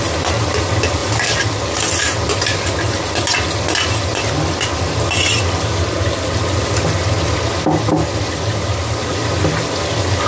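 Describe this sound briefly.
Steel spoon stirring thick curry in a steel pan.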